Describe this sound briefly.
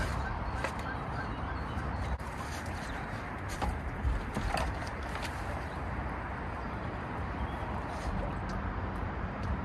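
Scattered knocks and clanks as a submersible pump on its hose is handled and lowered into a flooded engine bilge, over steady outdoor background noise.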